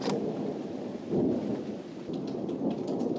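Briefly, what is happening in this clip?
Thunderstorm: thunder rumbling in several swells over steady rain.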